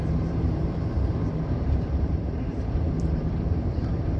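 Heavy truck running steadily at highway cruising speed, heard from inside the cab: a constant low engine hum over road rumble.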